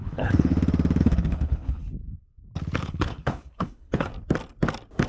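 Dirt bike engine running, then cutting out about one and a half seconds in as the bike goes over the edge of the track and stalls. A run of irregular knocks and thuds follows as the bike and rider fall over in the brush.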